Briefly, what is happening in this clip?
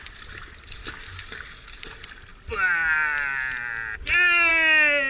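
Kayak paddle strokes dipping and splashing in calm water, with a steady wash of water around the hull.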